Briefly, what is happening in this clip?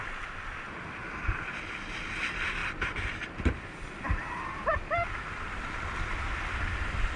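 Whitewater rushing and churning around a whitewater kayak running a rapid, with steady low buffeting on the microphone.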